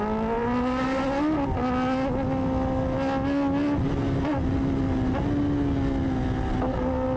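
Kawasaki ZX-10R's inline-four engine pulling hard under acceleration, its note climbing over the first second or so, with brief wobbles about two seconds in, then holding a steady high pitch at speed.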